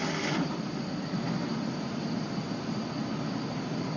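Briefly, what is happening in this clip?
Steady road noise heard from inside a moving vehicle's cabin: a low rumble of tyres and engine.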